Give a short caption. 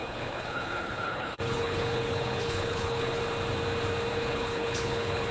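Steady mechanical hum of a subway station's background machinery.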